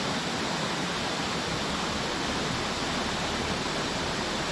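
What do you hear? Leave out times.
A small rocky stream running with a steady, even rush of water.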